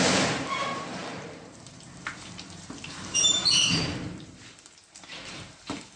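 Hot oil sizzling around breaded paneer lollipops shallow-frying in a kadai while a perforated metal skimmer turns them. The sizzle is loudest at the start and fades, swells again about three seconds in with a few short high-pitched squeaks, then dies down.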